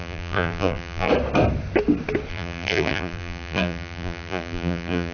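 Scattered light clicks and metallic knocks as a single-reservoir brake master cylinder for a 1966 Ford Mustang is handled and seated against the firewall at its mounting flange, the sharpest knock about a second in, over a steady low hum.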